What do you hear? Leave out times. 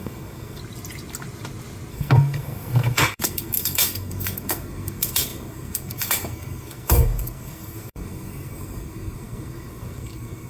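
Kitchen handling sounds as a thick chili-paste seasoning is made: a wooden spoon knocks and scrapes against a ceramic bowl, and bottles and jars clink and are set down on the counter.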